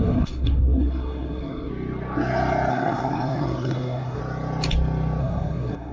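Steady low hum of a small portable generator running, with a sharp click about four and a half seconds in. The sound changes abruptly about half a second in and again near the end.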